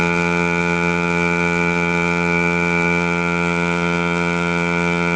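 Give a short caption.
Dynatec air compressor's motor and pump running steadily, a constant mechanical hum, working to refill the tank while air is drawn off through the spray gun.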